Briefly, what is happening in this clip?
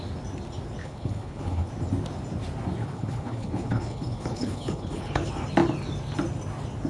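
Yellow Labrador puppies moving about on a hard floor: scattered light clicks and taps of claws and paws.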